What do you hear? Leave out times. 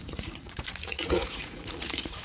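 Close-up ASMR eating sounds of edible tape (oblate starch film): crunchy chewing and biting with crinkling and tearing as strips are pulled off and bitten, with a few louder crunches among steady small ones.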